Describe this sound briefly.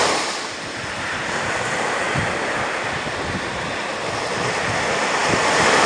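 Small waves breaking and washing up the beach.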